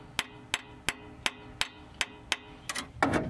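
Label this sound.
hand tool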